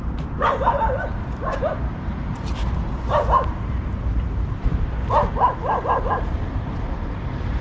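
A dog barking in short yips: a few scattered barks, then a quick run of four around five and a half seconds in, over a steady low background rumble.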